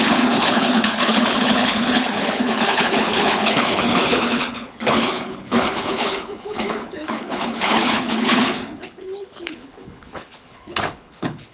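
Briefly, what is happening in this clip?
Hand cart carrying a galvanized metal tub: scattered knocks and scrapes as the tub is handled.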